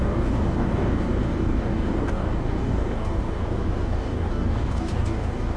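Steady low outdoor rumble, with a few faint sharp ticks over it.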